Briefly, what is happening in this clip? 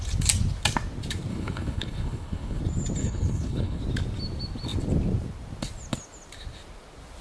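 Hatchet splitting kindling on a chopping block: a run of sharp knocks and cracks as the blade strikes and splits the wood, irregularly spaced. Between the strikes there are a few short, high bird chirps.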